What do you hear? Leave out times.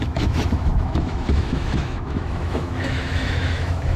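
Plastic vinyl soffit panel being hooked and pushed into its channel: a run of sharp clicks and knocks.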